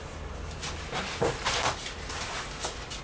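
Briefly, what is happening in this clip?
Breathing of a person doing crunches on an exercise mat.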